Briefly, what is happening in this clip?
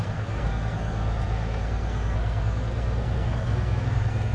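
Semi truck's diesel engine running on the road, a steady low drone whose pitch drops and climbs again several times.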